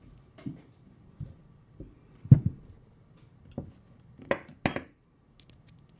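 Steel parts of a 1920s NSU bicycle hub being handled and set down on a cloth-covered workbench: a string of separate knocks and clinks. The loudest is a dull knock about two seconds in, a clink with a short metallic ring comes about four and a half seconds in, and light ticks follow near the end.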